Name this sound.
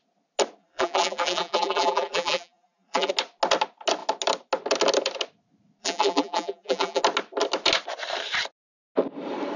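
magnetic balls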